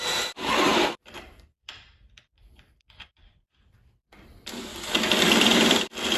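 Cordless drill running in short bursts as it bores a 12 mm hole through the metal handlebar housing of a Bird 3 electric scooter. There are two brief runs near the start, then a longer, louder run about four and a half seconds in.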